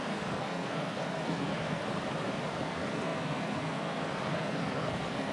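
Shallow stream babbling over a rock bed, a steady, even rush of running water.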